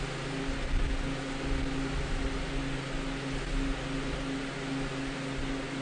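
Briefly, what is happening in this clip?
Walk-in freezer's Bohn evaporator unit running: a steady fan hum with rushing air, over an uneven low rumble.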